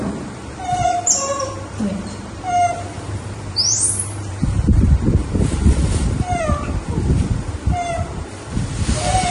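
Baby macaques giving short high coos and squeaks, a few rising sharply into shrill squeals, as they wait for fruit. Low handling noise comes in from about halfway.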